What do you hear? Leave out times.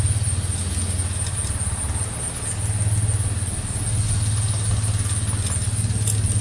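Steady low engine hum that swells and eases slightly, under a constant faint high-pitched whine.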